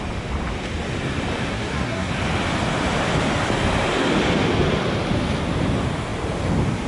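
Rough sea surf surging and breaking against a rocky shore, with wind buffeting the microphone. The wash swells louder around the middle and then eases.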